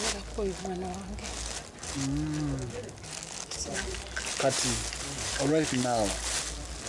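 Speech: people talking in conversation, louder about four and a half seconds in.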